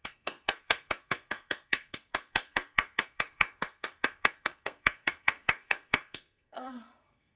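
One person clapping hands fast and evenly, about five claps a second for some six seconds, then stopping. A short voiced exclamation follows near the end.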